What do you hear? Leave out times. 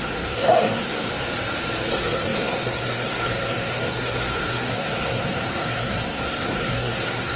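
Upright vacuum cleaner running steadily on carpet: a continuous drone with a steady hum.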